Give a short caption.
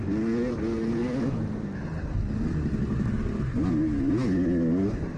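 Yamaha dirt bike engine ridden hard, its pitch climbing and dropping again and again as the rider revs through the gears and rolls off, with wind noise over the helmet microphone.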